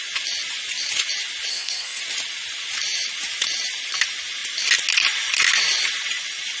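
Felt-tip marker nib scratching and dabbing on paper over a steady faint hiss, with a cluster of sharp scratchy taps about four and a half to five and a half seconds in as the last strokes are made and the marker lifts away.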